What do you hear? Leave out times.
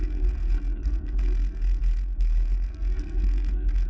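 Wind buffeting and road rumble on a camera mounted on a moving handcycle, with scattered clicks and knocks.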